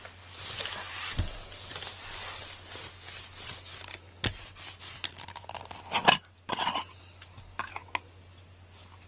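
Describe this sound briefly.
A cat being brushed with a rubber grooming brush: close rustling, scraping strokes in two longer stretches, with scattered small clicks and taps.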